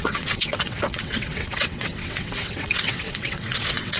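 Close-up chewing and mouth sounds of people eating a chicken burrito and shrimp tacos: irregular wet smacks and clicks, over a low steady hum.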